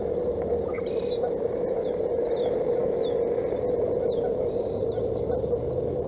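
Osprey chicks begging with faint, high, short chirps that slide downward, about half a dozen from a second in until near the end, over a steady hum.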